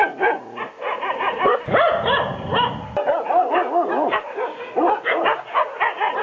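A pack of dogs barking over one another, with short, rapid barks overlapping without a break.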